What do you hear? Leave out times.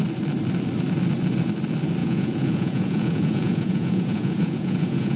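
Steady cabin roar of a Boeing 777-200 airliner in flight, heard from a window seat over the wing: engine and airflow noise as a deep, even rumble that does not change.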